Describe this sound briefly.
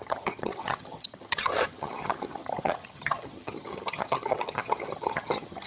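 Close-miked eating of carbonara spaghetti.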